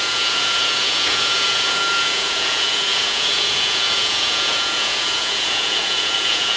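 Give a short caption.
Roomba robotic vacuum cleaner running: a steady whirring hiss with a thin high whine.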